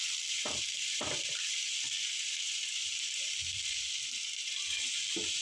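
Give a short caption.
Rava (semolina) batter-coated bread slices sizzling in ghee on a hot nonstick tawa.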